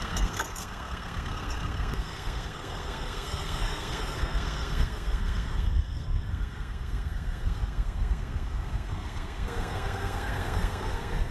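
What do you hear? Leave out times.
Kubota M6040SU tractor's diesel engine running steadily.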